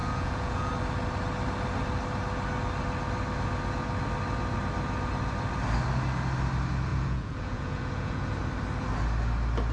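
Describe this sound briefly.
Tractor engine running steadily.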